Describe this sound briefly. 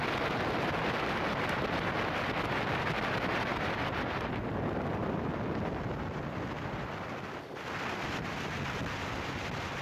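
Sportster speedboat running fast: a loud, steady rush of the motor and water, with wind buffeting the microphone.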